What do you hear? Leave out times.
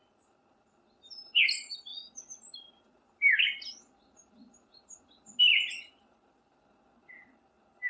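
Male Siberian thrush singing.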